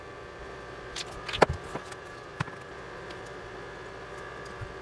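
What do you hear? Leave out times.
Scattered clicks and small knocks of parts and tools being handled as a Crosman 362 air rifle's breech is taken apart.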